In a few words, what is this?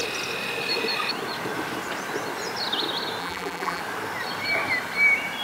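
ambience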